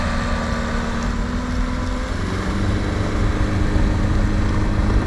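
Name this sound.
van engine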